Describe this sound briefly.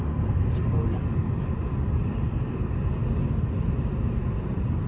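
Steady low rumble of tyres and engine heard from inside a vehicle cruising at highway speed.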